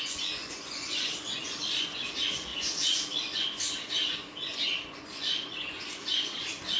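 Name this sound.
budgie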